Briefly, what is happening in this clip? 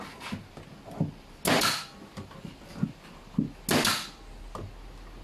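Bostitch pneumatic nail gun firing fasteners into a pine drawer box.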